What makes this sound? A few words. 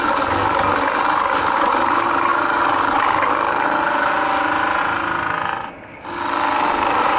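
wood lathe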